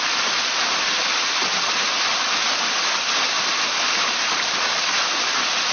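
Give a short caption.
A small waterfall, about 10 m high, splashing steadily into a rock pool, as an unbroken even rush of water.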